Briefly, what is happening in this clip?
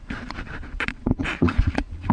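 Handling noise: a run of knocks, taps and scrapes as a copper filter drier, a hermetic compressor and their leads are moved about on a plywood board.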